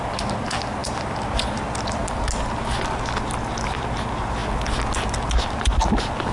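Week-old Boston Terrier puppies suckling at their mother: a scattered run of small wet smacking clicks, with a few dull low thumps near the end.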